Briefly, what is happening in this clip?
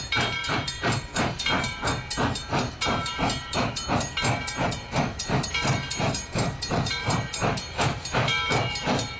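Southern Railway 2-8-0 Consolidation steam locomotive No. 630 working a train, its exhaust chuffing in a steady beat that grows louder as it approaches.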